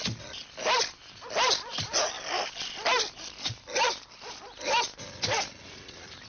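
Large white dog barking over and over, about eight loud barks spaced a little under a second apart.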